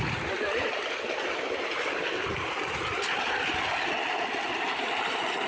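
Water splashing and churning as netted fish thrash in shallow water, with a low thump just after the start.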